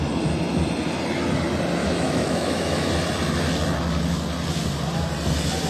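Twin-engine turboprop plane rolling along the runway after landing, its engines and propellers running with a steady drone and rumble that grows hissier as it passes close by, about three and a half to five and a half seconds in.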